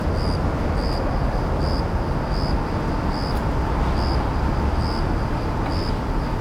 Central Park, Shinjuku-ku, Tokyo - violin practice
lady practicing violin in a small arbor. unfortunately finished as soon as I walked by with the recorder. (roland -r07)